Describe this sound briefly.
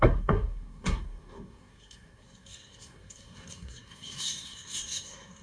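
Bedding rustling and a few soft thumps as someone flops onto a bed.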